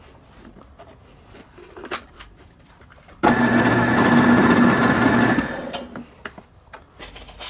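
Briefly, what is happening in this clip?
Drill press drilling small through holes in walnut strips.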